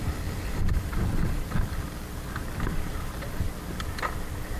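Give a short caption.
Mountain bike riding down dirt singletrack: a steady low rumble of tyres and wind on the microphone, with several sharp knocks and rattles from the bike over bumps.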